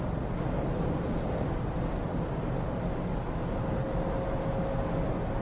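Cabin noise inside a VW Golf R Mk8 at Autobahn top speed on a wet road: a steady rush of wind and tyre noise on wet tarmac, with the engine underneath, as the car slows from about 266 to 240 km/h. A faint steady hum joins in near the end.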